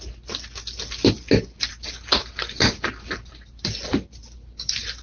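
A spoon stirring chopped onions into thick ground urad dal batter in a glass bowl: irregular wet squelches with light clicks, pausing briefly a little past the middle.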